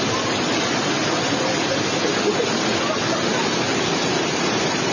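Heavy summer rain pouring down steadily, a loud, even hiss with no letup.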